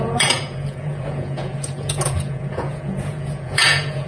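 A metal spoon clinking and scraping against a plate as food is scooped up, with sharp clinks about half a second in and twice more near the end, over a steady low hum.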